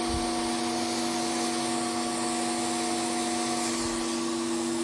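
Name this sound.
radiofrequency surgical unit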